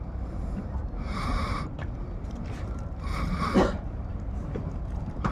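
A person breathing close to the microphone: three hissy breaths, about one every two seconds.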